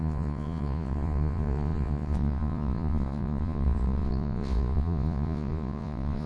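Steady low rumble with a faint constant hum, the background noise of a large indoor hall, with a couple of faint clicks.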